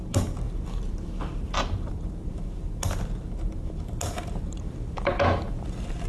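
Scissors cutting off the excess copper conductors of an Ethernet cable where they stick through a connector's insulation-displacement contact insert: a few short, sharp snips at irregular intervals.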